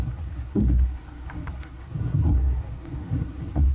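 Kayak paddle strokes in river water, a dip and pull about every second and a half, each with a low rumble, and small drips and ticks from the blades between strokes.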